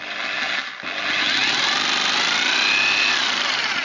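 Einhell TC-RH 800 4F 850 W rotary hammer drill switched on with a click and running free with no bit load, its motor whine rising in pitch and easing back down near the end. It is running below full speed, its speed dial turned down.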